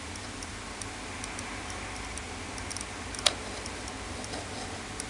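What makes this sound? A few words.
clicks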